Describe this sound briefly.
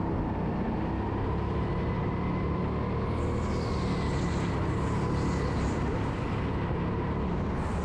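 Go-kart running at racing pace on track: a motor whine that rises and falls with speed over a steady rumble.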